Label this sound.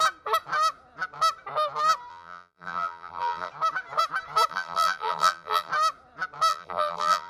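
turkey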